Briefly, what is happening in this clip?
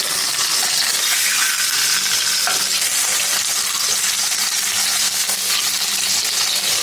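Salmon fillets sizzling and crackling in hot olive oil in a frying pan.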